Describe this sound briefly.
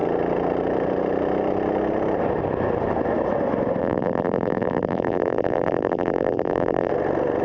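Go-kart engine heard from onboard, running hard around a lap. Its pitch climbs in two long rising sweeps, each dropping away sharply as the driver comes off the throttle, with steadier running between.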